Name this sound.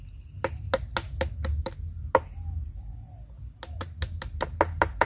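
knocks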